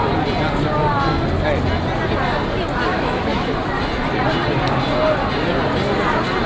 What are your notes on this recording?
Matsu Pilgrimage Procession, Crowded crowd, Fireworks and firecrackers sound